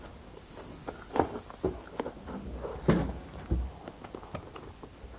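Hands handling modelling clay and plastic toy pizza-oven pieces on a table: a few faint scattered taps and clicks.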